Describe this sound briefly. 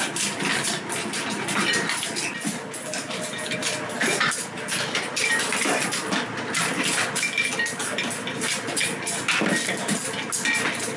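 Dishes and utensils clinking and clattering: many short, irregular knocks and clinks, some ringing briefly.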